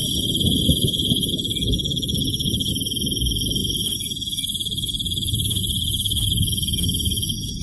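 Insects trilling: a steady, high, finely pulsing trill with fainter high tones above it, over a low rumble. The trill cuts off abruptly at the very end.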